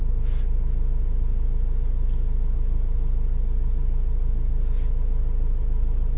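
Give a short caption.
Vauxhall Vivaro 2.5 CDTI four-cylinder turbodiesel idling steadily, heard from inside the cab. It runs smoothly now that the carbon-stuck EGR valve has been replaced.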